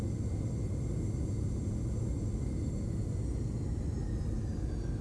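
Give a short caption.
Rolls-Royce BR715 turbofan engines of a Boeing 717, heard from inside the cabin on the landing roll, over a heavy steady rumble. A high engine whine holds steady.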